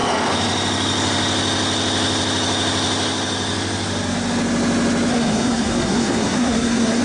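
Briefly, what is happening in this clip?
Wind and water noise at the quayside.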